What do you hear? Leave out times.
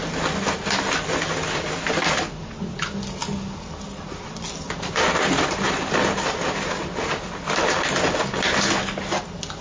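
Popcorn bag rustling and crinkling as a hand dips in, with popcorn being munched, in a run of short, sharp crackles.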